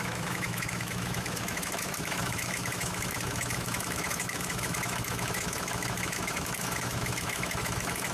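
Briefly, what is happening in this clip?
Nissan dCi turbo-diesel engine idling steadily.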